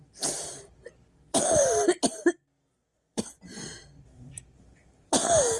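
A person coughing loudly, four separate coughs; the two strongest come about one and a half seconds in and a little after five seconds in.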